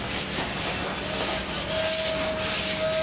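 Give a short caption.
A whiteboard eraser wiping across a whiteboard in repeated swishing strokes, erasing the writing.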